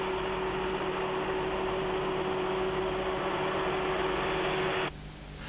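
HARDI airblast mistblower's fan running, heard faintly as a steady hiss with a steady hum, cutting off abruptly about four and a half seconds in.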